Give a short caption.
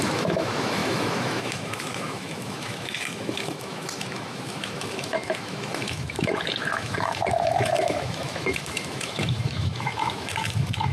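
A drink poured from a metal container into a pint glass, with liquid sloshing and splashing. Sharp clicks and knocks sound on and off throughout.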